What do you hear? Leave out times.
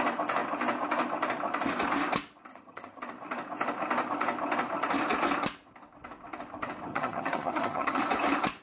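Recently rebuilt Galloway 2 1/4 hp single-cylinder hit-and-miss engine running on its own.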